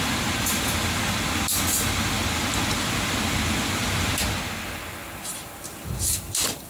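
Biosafety cabinet blower fan running with a steady rushing noise, which dies away over the last two or three seconds. A few sharp clicks sound over it, the loudest near the end.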